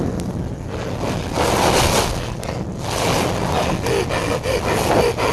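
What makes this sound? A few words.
breathing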